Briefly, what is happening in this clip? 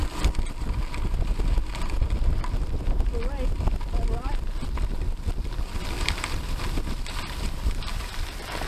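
Wind buffeting the microphone of a camera carried on a moving bicycle, over the crunch and rattle of the bike's tyres rolling on a gravel trail.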